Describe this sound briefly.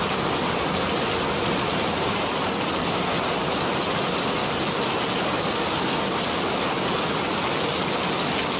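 Rain falling steadily onto a wet surface, an even, unbroken hiss of many drops.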